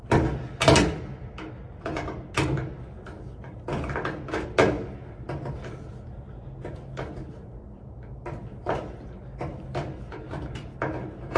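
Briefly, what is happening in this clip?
Screws being tightened by hand on a dryer's power-cord terminal block.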